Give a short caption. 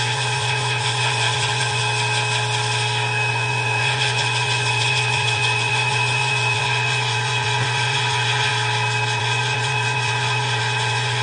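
High-velocity dog force dryer running steadily, a motor whine with several steady tones over rushing air, as its flat nozzle blows loose undercoat out of a wet double coat.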